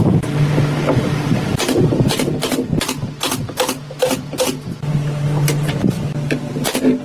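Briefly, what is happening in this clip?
Nail gun firing brads into pine pallet-wood boards.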